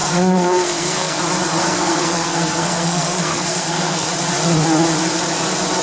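Bumblebees buzzing in flight: a steady low hum, louder twice as a bee passes close, about half a second in and again near five seconds.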